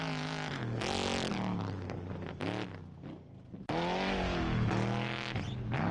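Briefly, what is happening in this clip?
Trophy Truck race engines at full throttle, revving up and dropping off as the trucks pass one after another on the off-road course. The pitch climbs and falls again and again, with sudden jumps from one truck to the next.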